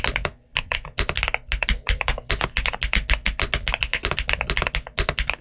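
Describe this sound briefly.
Mechanical keyboard typing.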